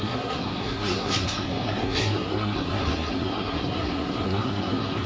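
Steady low rumble of a ship's machinery running, with a few faint steady tones on top. There are a few faint clicks early on and one sharper knock near the end.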